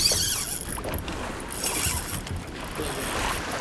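Steady wind and sea-water noise on an open boat.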